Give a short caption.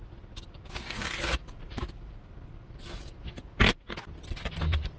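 Craft knife blade drawn through a sheet of 3 mm Depron foam along a steel ruler: short scratchy cutting strokes at irregular intervals, with dull knocks as the ruler and foam sheets are moved and set down.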